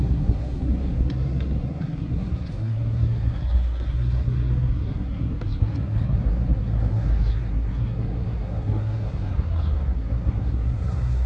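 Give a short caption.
An engine running steadily.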